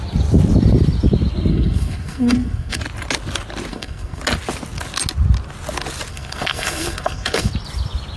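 Handling noise from rummaging through a pile of discarded items: a low rumble at first, then a run of sharp clicks and knocks, the loudest near the end, as a small wooden box with a metal handle is lifted and set back down among the things.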